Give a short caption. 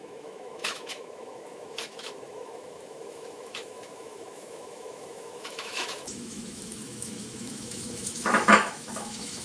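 Gyoza dumplings being set down in an oiled frying pan with light clicks and taps.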